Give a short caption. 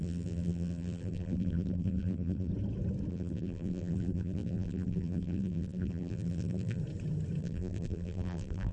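Underwater sound picked up through a camera housing.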